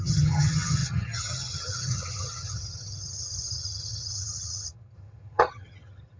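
Aerosol can of metallic gold spray paint spraying into a small cup: two short bursts, then one long steady hiss of about three and a half seconds that cuts off suddenly. A single sharp knock follows about five seconds in.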